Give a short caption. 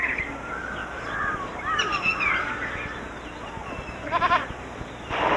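Forest birds chirping and calling throughout.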